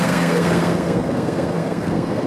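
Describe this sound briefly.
Coastguard Sikorsky S-92 helicopter hovering.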